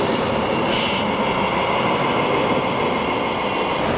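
Steady mechanical din of RC model trucks running in an exhibition hall, with a short hiss about a second in.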